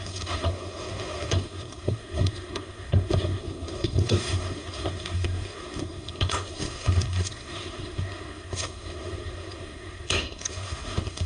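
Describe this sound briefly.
Plastic snap clips of a Lenovo Ideapad screen bezel clicking loose one after another as the frame is pried off the display by hand and with a plastic pry pick.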